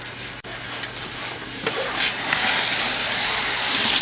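Cardboard speaker box being opened by hand: cardboard and packaging scraping and rustling with a few sharp clicks, growing louder from about two seconds in, over a steady low hum.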